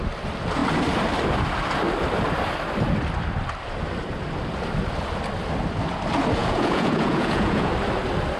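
Sea surf washing over shoreline rocks, with wind buffeting the microphone as a steady low rumble. The wash swells louder twice, about half a second in and again about six seconds in.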